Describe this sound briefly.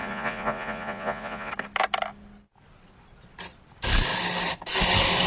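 Power drill boring into a wooden block in loud spells, broken by quieter stretches of hand work on the wood.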